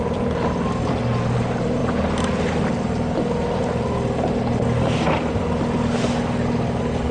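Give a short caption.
Boat's outboard motor running steadily at trolling speed, a low, even hum.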